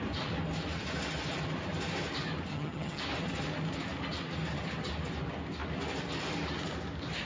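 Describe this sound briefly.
Train running along the track, a steady rumble with wheels clattering irregularly over the rails, heard from the open rear end of the train.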